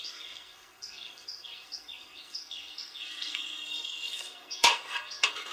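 Birds chirping over and over in short repeated calls, about two or three a second. About four and a half seconds in comes a sharp metallic clank and a few lighter knocks as an aluminium lid is set down on an aluminium karai.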